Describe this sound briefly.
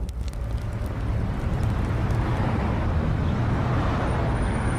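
City bus driving in traffic: a steady engine rumble and road noise.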